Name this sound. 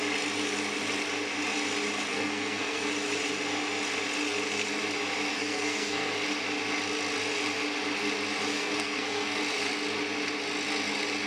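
wood lathe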